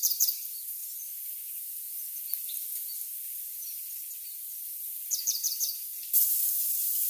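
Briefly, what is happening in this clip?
Red-whiskered bulbul nestlings begging at the nest while being fed.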